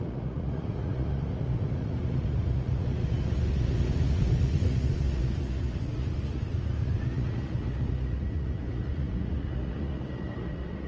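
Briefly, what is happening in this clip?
Metro-North M7A electric multiple-unit train pulling out and running past on the rails.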